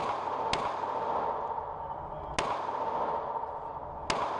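Taurus Curve .380 pistol firing four shots, echoing in an indoor range: two in quick succession, then two more, each spaced under two seconds apart.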